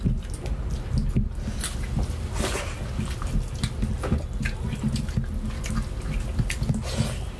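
Close-miked eating by hand: fingers mashing rice into rajma curry and mouths chewing, giving irregular wet squelches, smacks and clicks.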